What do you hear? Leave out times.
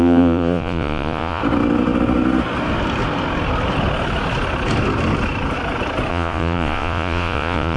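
Two-stroke 300 cc enduro motorcycle engine revving up and down over and over as the throttle is worked on a rough dirt trail, with a few brief drops as the throttle is closed.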